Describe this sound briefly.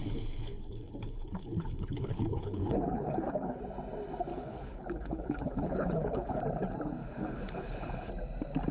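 Underwater sound from a diving camera.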